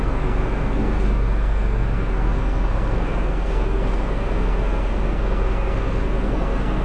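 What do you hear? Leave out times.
New Holland tractor's diesel engine running steadily, heard from inside the cab.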